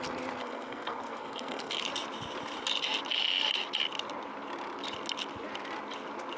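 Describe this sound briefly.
Bicycle rattling and clicking as it rolls along a gravel path.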